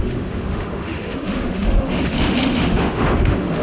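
Passers-by and café patrons talking, their voices becoming clearer in the second half, over a steady murmur of street noise.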